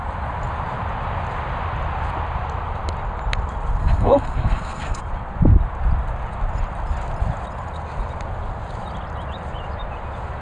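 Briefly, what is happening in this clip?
Wind and handling rumble on a phone microphone with footfalls on grass as someone walks across a field.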